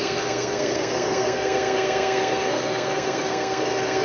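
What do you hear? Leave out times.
Electric trailer winch motor running under load with a steady whine, winding its cable to drag an old semi-truck cab onto the flatbed trailer.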